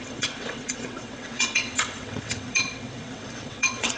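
Cutlery clinking lightly against a dish while eating: about eight short, irregular clinks, a few of them ringing briefly.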